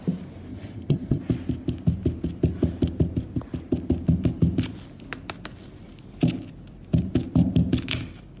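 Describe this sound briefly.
Small paper cup of freshly poured dental plaster tapped repeatedly on the work surface.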